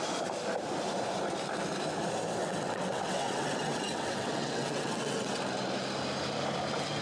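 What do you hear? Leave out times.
City trams rolling along street tracks, their wheels clacking over rail joints, mixed with car traffic hissing on a wet road.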